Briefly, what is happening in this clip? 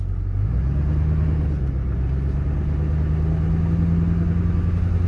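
2003 GMC Sierra pickup engine heard from inside the cab, pulling the truck hard down the road.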